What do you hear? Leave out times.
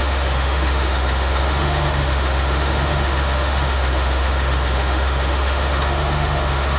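Citroen XM engine idling steadily while its hydraulic system bleeds after accumulator sphere replacement, with a wavering whine coming and going.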